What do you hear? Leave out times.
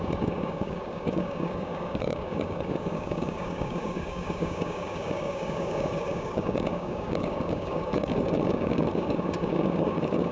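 Steady wind and road noise from a camera mounted on a road racing bicycle riding at race speed in a pack, with scattered sharp clicks and knocks.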